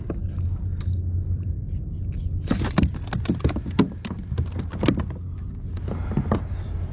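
Clicks, knocks and rattles of a sea trout and a treble-hooked jerk bait being handled on a plastic kayak deck as the hooks are worked out of the fish, with a dense flurry of rattling about two and a half seconds in.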